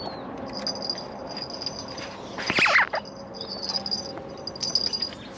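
A single short, loud animal call about halfway through, over a steady outdoor background with a few faint bird chirps and a thin high tone.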